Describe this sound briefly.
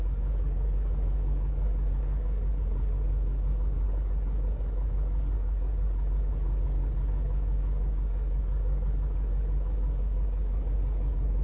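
Light floatplane's piston engine and propeller running steadily, heard from inside the cabin as a loud, even, low drone while the plane taxis on the water.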